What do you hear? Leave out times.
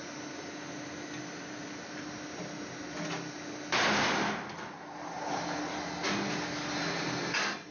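Concrete paver-block making machine running through its moulding cycle: a steady motor hum under repeated metallic clanks and knocks, with a few loud rattling stretches.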